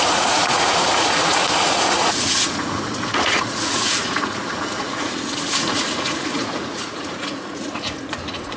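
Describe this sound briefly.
Soy-sauce tsuyu broth with leeks, onions and mushrooms simmering in a stainless steel pan, a steady crackling bubble and fizz.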